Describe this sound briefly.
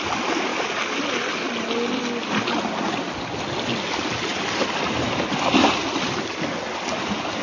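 Sea waves washing against shore rocks, with louder surges of surf now and then.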